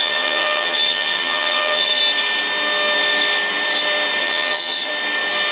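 CNC router spindle running with a steady, quiet whine as the bit takes a roughing pass through cherry.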